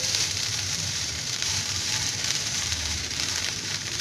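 Okra fry sizzling steadily in hot oil in a nonstick kadai, with a fine crackle running through it.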